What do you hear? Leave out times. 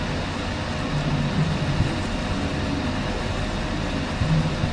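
Steady background noise with no speech.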